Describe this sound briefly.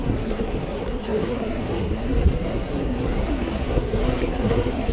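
Wind buffeting the microphone of a bicycle riding along a paved track, a steady rushing noise with a low rolling hum beneath it.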